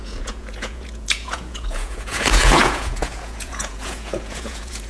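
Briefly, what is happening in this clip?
Close-up chewing and crunching of papaya salad with raw vegetables, eaten by hand: soft, irregular crunches and mouth clicks.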